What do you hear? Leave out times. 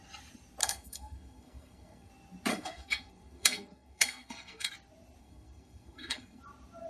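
Irregular sharp clicks and light scrapes of a knife and fingers against a stainless steel plate, about fifteen separate taps, as thin strips of khandvi are loosened and rolled.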